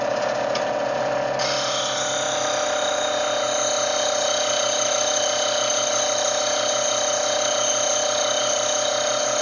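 An 8-inch variable-speed bench grinder running at its lowest speed with a steady motor hum. About a second in, a steel drill-bit shank is pressed to the wheel and a steady high grinding hiss starts and holds, as the end of the shank is shaped into a detail cutter.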